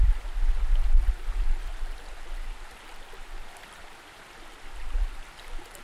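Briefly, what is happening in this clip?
Creek water moving around an underwater camera, heard as a muffled low rumble that surges unevenly under a faint hiss.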